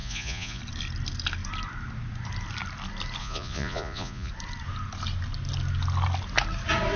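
Water poured into a pressure cooker of raw beef and masala at first, then a hand working through the wet meat, making small wet squelches and clicks.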